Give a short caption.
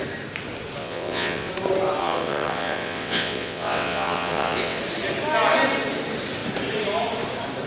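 Indistinct voices calling out in several bursts, echoing in a large gym, with a few short knocks.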